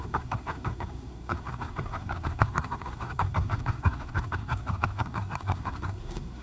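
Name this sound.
paintbrush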